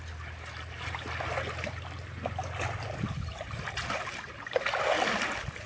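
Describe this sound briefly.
Shallow muddy water sloshing and trickling as someone wades through it, with small splashes.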